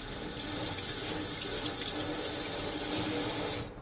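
Kitchen tap running steadily, the stream pouring over a bamboo matcha whisk and splashing into a stainless steel sink as the whisk is rinsed. The tap is shut off near the end and the rush of water stops abruptly.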